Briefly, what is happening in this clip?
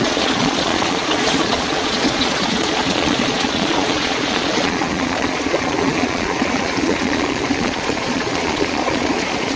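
Frog pieces deep-frying in hot oil in a wok.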